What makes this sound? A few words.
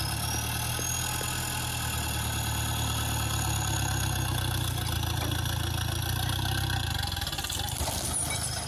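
pickup truck engine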